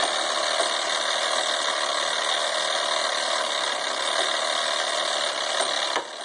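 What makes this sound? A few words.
background noise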